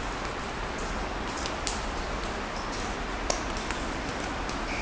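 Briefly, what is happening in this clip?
Water dripping in a stalactite cave.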